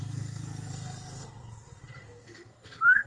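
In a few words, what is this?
myna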